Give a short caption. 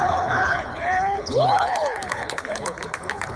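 A basketball dribbled and bouncing on a gym's hardwood court during play, sharp knocks that echo through the large hall, with voices of players and spectators.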